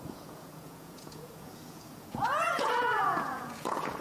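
Female tennis player's long grunt as she strikes her serve, wavering up and down in pitch for about a second and a half. A sharp racket-on-ball strike comes near the end.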